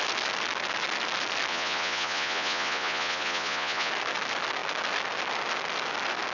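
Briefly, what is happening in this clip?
Strong onshore wind driving sand across a beach.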